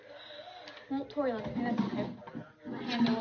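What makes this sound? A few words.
voice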